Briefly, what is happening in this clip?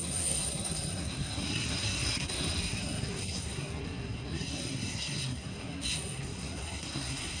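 Autorack cars of a freight train rolling past: a steady rumble of steel wheels on rail, with high-pitched wheel squeals coming and going.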